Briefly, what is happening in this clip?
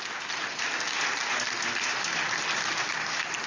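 Audience applauding.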